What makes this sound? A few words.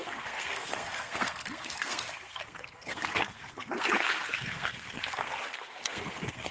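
water splash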